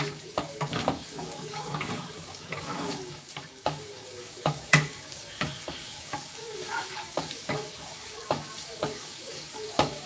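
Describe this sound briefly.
Shallots and garlic sizzling in hot oil in a frying pan, with a steady hiss.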